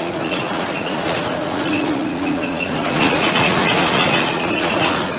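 Cabin noise inside a 2010 Scania K270 city bus on the move: the diesel engine and drivetrain running, with a few held tones that step in pitch over road noise and light rattles from the cabin.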